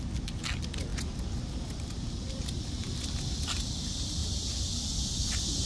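Scattered light clicks, then about halfway through a steady high cicada buzz sets in and grows louder, over a low rumble.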